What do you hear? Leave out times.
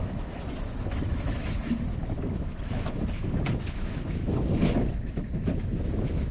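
Steady wind and water noise on a small open boat, with scattered knocks and clatter as lobster pots and rope are handled on deck.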